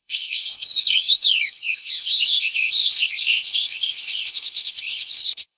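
A finch singing: a few loud slurred whistles, then a rapid run of high warbling twitters that cuts off abruptly near the end.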